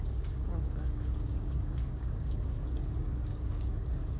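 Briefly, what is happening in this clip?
Steady low rumble of a large cruise ship's machinery under the deck.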